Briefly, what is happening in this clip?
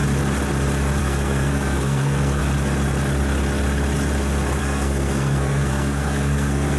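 Boat engine running steadily.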